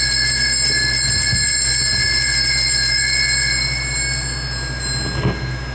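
Altar bell rung at the elevation of the chalice after the consecration, several high ringing tones fading away over about five seconds. A soft knock near the end.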